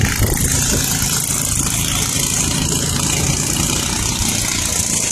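A small motorboat's engine running steadily under way, a low, even drone with a steady high hiss over it.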